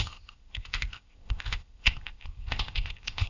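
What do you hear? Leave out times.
Typing on a computer keyboard: runs of quick keystrokes with short pauses in between.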